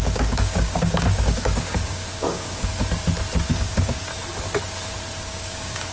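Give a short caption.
Typing on a computer keyboard.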